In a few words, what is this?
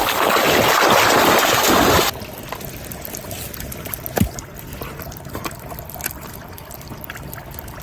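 water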